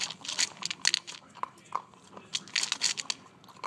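A pet crunching dry food pieces from a glass bowl, with quick irregular crunches several times a second.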